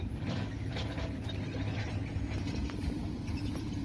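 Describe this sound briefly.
Mitsubishi Colt Diesel dump truck's diesel engine idling with a steady low rumble, with scattered sharp clicks.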